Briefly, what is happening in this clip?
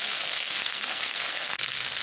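Hilsa fish pieces, freshly added to hot oil in an iron karahi, frying: a steady high sizzle full of small crackling pops.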